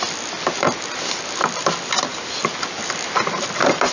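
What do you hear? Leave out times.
Irregular plastic clicks and taps as the mirror's plastic backing frame is handled and pressed against the power mirror's actuator mounts.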